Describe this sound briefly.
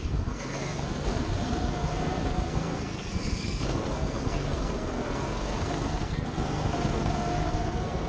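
Go-kart engine heard from on board, running at full throttle, its pitch climbing along each straight and dropping back as the driver lifts for the corners, over and over.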